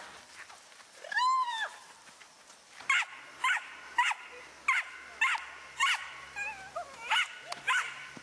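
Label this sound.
dog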